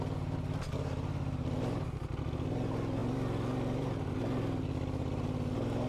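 Adventure motorcycle engine running at low, varying revs, with a brief dip as the throttle comes off about two seconds in.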